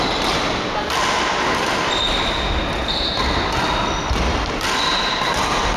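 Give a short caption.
Badminton rally.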